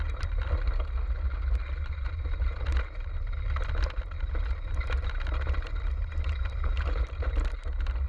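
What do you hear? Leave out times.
Wind buffeting the microphone of a camera riding on a dog-drawn racing kart, over the steady rumble of the kart's wheels rolling along a muddy dirt trail. Scattered small ticks run through it, from grit and mud spatter striking the camera.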